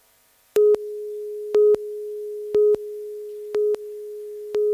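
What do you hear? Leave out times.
Videotape countdown leader.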